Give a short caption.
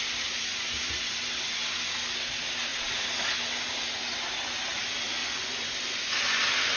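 Motorized toy trains running on plastic track: a steady whirring hiss over a steady low hum.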